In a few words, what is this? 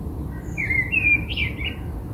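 bird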